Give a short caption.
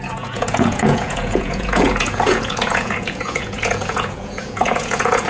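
Wet ground coconut being tipped from a mixer jar into a plastic strainer and squeezed by hand, coconut milk trickling into a steel pot, with irregular squelching and dripping.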